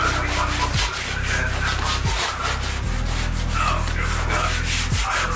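Sponge scrubbing a countertop in quick back-and-forth rubbing strokes, about four or five a second.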